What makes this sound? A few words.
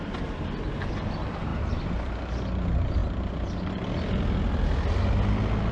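rumble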